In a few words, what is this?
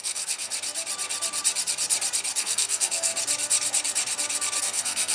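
knife sharpening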